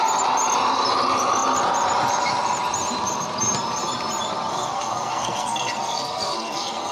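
Model train running past and away: the EMD 8-645 diesel sound from the locomotive's ESU sound decoder and speaker fades as it moves off, over a light, regular clicking of the wagons' wheels on the track.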